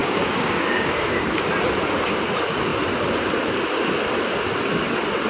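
Floodwater pouring over the broken edge of a road and cascading down the bank in a steady rush.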